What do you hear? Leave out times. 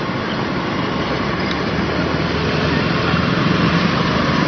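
Road traffic driving through floodwater: a steady rush of tyres throwing up water, with engines running.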